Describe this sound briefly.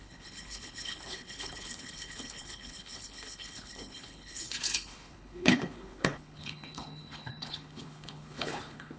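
A knife cutting and peeling a sweet persimmon on a wooden cutting board.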